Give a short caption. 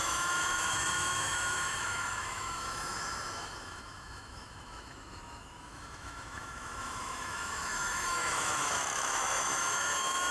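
WLtoys V912 RC helicopter's electric motor and rotor whining in flight, the pitch wavering up and down with the throttle.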